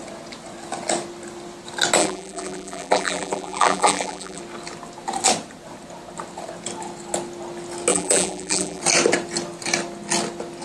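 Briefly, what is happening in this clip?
Doberman chewing raw carrot.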